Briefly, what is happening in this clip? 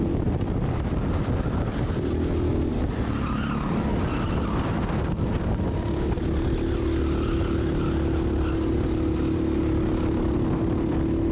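Racing kart engine running hard, heard from on board the kart; its pitch drops several times as the driver lifts off for corners and climbs again as he accelerates out.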